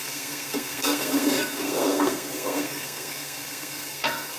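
Mutton pieces frying and sizzling in a metal pot while a perforated metal spatula stirs and scrapes through them, with sharp metal-on-metal clinks about half a second in and twice near the end. The cooking water has dried off, so the meat is frying down in its fat with the onions.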